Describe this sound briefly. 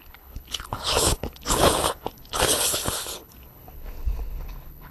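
Close-miked slurping of sauced somen noodles.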